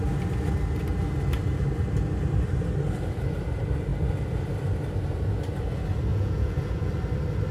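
Steady whir and hum of a powered-on test computer's fans and power supply running, with a couple of faint clicks.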